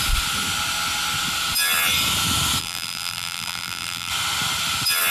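DeWalt radial arm saw running with a steady whine, its blade biting into a wood scrap in two short cuts, about one and a half seconds in and again near the end, as a groove is nibbled out pass by pass.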